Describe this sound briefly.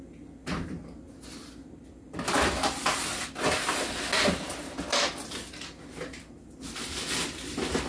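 Bottles and packaged food being picked up and set down on a kitchen countertop.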